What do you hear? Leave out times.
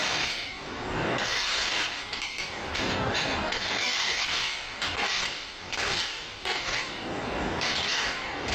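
Steel shovel chopping and scraping through a heat-baked sand casting mould, crunching up the sand, with clumps dropping onto plastic sheeting and the blade scraping over the cast iron casting underneath. The knocks and scrapes come in quick irregular strokes, with a couple of short pauses.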